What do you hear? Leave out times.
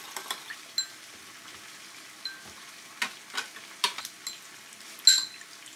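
Kitchen prep sounds: a kitchen knife knocking on a wooden cutting board as raw fish is cubed.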